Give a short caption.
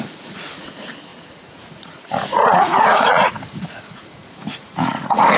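Two soft-coated wheaten terriers, an old bitch and a puppy, growling at each other in rough play, in irregular bursts.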